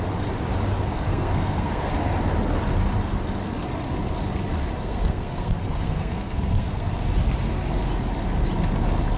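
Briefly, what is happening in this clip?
Street traffic and road noise heard from a moving bicycle: a steady low rumble.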